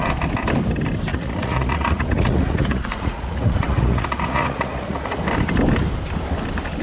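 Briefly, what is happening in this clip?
Wind buffeting the microphone over the rush of water along a sailing boat's hull while under way, a dense noise that rises and falls continually.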